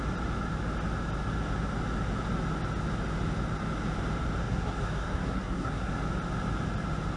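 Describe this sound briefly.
Single-engine piston airplane's engine and propeller heard from inside the cockpit, a steady drone at reduced approach power (about 1700 rpm, carburettor heat on) with wind noise over the airframe.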